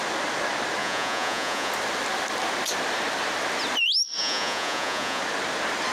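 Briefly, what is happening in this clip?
Congo African grey parrots giving a few short whistles that slide in pitch over a steady rushing background noise.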